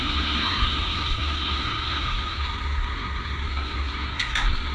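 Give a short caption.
Motorcycle engine running steadily while riding at low speed, heard from a camera on the bike, with steady hiss of wind and road noise.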